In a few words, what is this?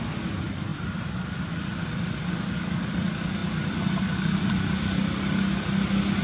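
traffic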